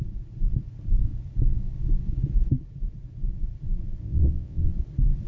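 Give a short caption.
Heartbeat heard through a stethoscope pressed to the chest: a steady run of low, dull beats, with a few sharper clicks among them.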